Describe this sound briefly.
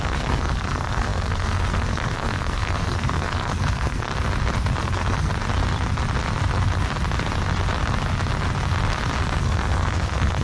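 Steady heavy monsoon rain: a dense, even hiss of falling rain with many small drop impacts, over a low rumble.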